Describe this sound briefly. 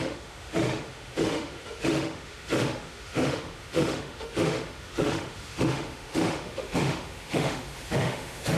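A few sharp metal knocks, like hammer blows on the locomotive's fittings.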